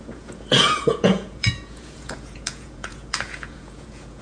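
A spoon clicking and scraping in a steel-lined baby bowl: a short ringing clink, then several light sharp taps spread out. The loudest sounds are two short cough-like bursts about a second in.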